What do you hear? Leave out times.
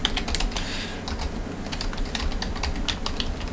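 Typing on a computer keyboard: a run of quick, unevenly spaced keystrokes.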